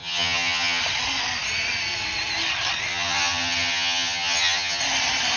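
Small electric motors and gearboxes of a toy RC excavator whirring steadily as it drives on its tracks and swings its upper body, with a faint low whine that comes and goes.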